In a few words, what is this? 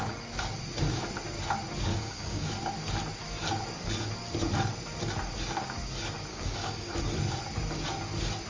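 frying pan stirring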